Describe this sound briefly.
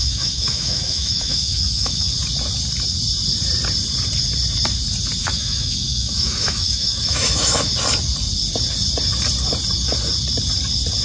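Steady, high-pitched, finely pulsing chorus of night insects.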